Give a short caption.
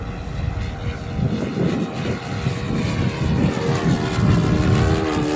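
O.S. FS40 four-stroke glow engine of a radio-controlled model airplane running in flight.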